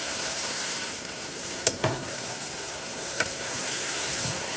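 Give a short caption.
Food stir-frying in a pan, a steady loud sizzle.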